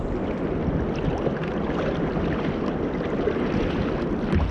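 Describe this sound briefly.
Wind buffeting the microphone over choppy river water splashing against a kayak's hull.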